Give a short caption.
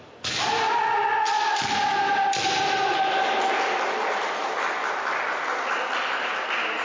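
Kendo bout: several sharp cracks of bamboo shinai striking and clashing.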